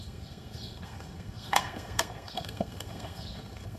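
Wall fan's plastic motor housing and wire guard being handled: a few sharp knocks and clicks, the loudest just under two seconds in and a close pair near the end.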